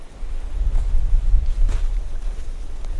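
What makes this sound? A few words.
creek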